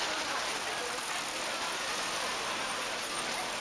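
Cars passing close by on a street: a steady wash of traffic noise, with people's voices mixed in.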